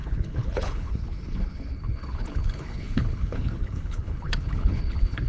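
Low rumble of wind buffeting the microphone aboard a fishing boat, with scattered knocks and a faint, thin high whine that comes and goes.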